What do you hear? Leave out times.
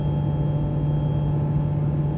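Steady cabin noise of an Embraer Legacy 500 business jet in flight: a constant low drone from its twin Honeywell HTF7500E turbofan engines and the airflow, with a few faint steady whines above it.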